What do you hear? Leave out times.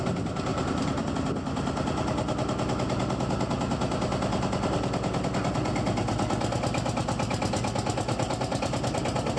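Field Marshall tractor's single-cylinder two-stroke diesel engine running while the tractor is driven, with a fast, even, hard exhaust beat.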